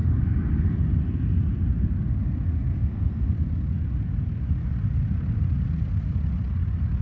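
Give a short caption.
Business jet's engines at takeoff thrust: a loud, deep, steady rumble that slowly fades as the jet moves away down the runway.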